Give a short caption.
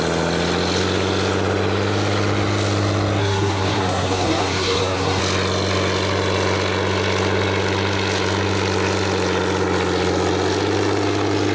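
John Deere 7920 tractor's six-cylinder diesel running hard through an open straight exhaust pipe while pulling a laser land leveler loaded with soil.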